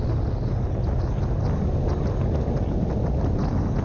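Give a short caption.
Wind rushing over the microphone of a camera on a moving motorcycle.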